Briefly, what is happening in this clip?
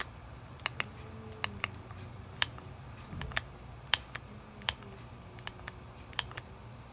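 Sharp plastic clicks of a small thumb joystick being flicked and pressed to pick out letters.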